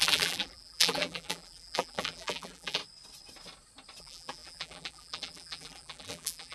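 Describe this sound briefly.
Irregular light knocks and taps.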